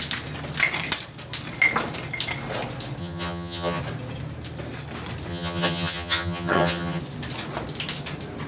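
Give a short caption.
Irregular clicking, scraping and clattering of plaster and brick fragments as a hole in a wall is chipped open and the rubble is pulled out by hand.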